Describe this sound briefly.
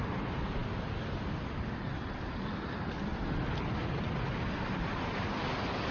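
Sea surf washing and churning over a rock ledge, a steady rush of water.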